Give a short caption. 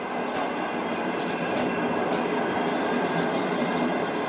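Passenger coaches rolling past close by: a steady noise of steel wheels on rail, with scattered clicks as the wheels cross rail joints.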